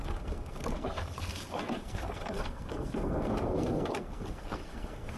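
Water lapping and slapping against a plastic fishing kayak's hull, with irregular small knocks and a louder wash of water a little past the middle, over some wind on the microphone.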